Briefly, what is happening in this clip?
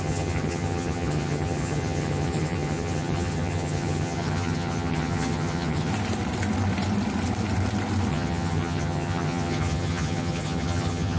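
Pork chops sizzling in a frying pan over a gas burner, a steady crackling hiss over a constant low hum.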